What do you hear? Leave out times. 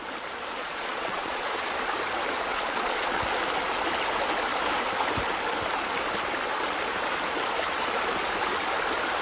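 Steady running-water sound, like fountains and spillways pouring into a pool.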